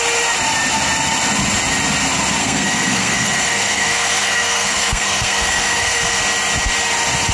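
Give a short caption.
Magnetic-base drill running an annular cutter into steel plate under hand feed: a steady motor whine over continuous cutting noise, the pitch sagging now and then as the cutter bites.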